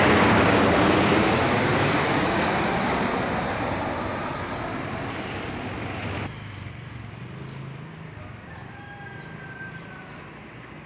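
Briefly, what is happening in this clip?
Twin-engine jet airliner on landing approach passing low overhead.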